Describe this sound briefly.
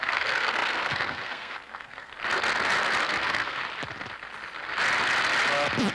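Loud crackle and hiss of a gramophone record's surface noise.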